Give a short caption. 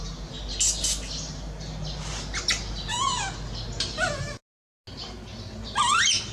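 Baby macaque crying.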